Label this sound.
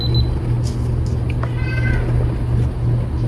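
cat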